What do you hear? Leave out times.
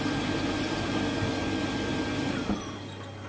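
A hot water tap running while a Glow-worm 24ci combination boiler fires in hot water mode: a steady rush with a thin high whistle over the low hum of the boiler's fan and pump.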